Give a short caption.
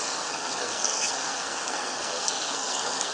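Steady outdoor hiss with faint, short, high bird chirps scattered throughout. A few sharp clicks stand out.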